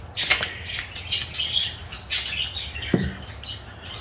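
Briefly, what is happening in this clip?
Salt shaken from a round canister onto raw fish pieces in quick, short scratchy bursts, with fingers rubbing it into the fish on a paper plate.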